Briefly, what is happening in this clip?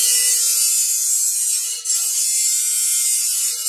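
Bench-mounted electric cutting disc sawing through a block of onyx marble: a loud, high-pitched grinding hiss over a steady motor hum.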